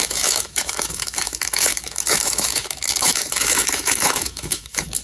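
Foil wrapper of a Panini Revolution basketball card pack being torn open and crinkled by hand: a dense run of sharp crackles that stops at the end.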